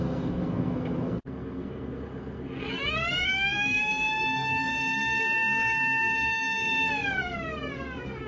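Blast warning siren sounding one long wail: it winds up in pitch, holds a steady note for about four seconds, then winds down near the end, the warning given before a rock blast is fired. A steady engine hum runs underneath.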